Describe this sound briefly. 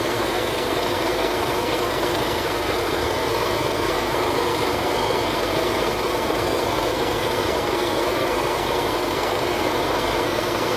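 Steady idling engine drone at an even level.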